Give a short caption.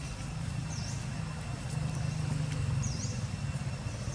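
Outdoor ambience: a steady low rumble under a thin, steady high whine.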